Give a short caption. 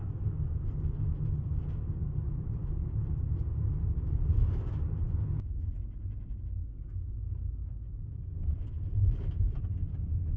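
Road noise heard from inside a car's cabin while driving at about 38 mph: a steady low rumble of engine and tyres.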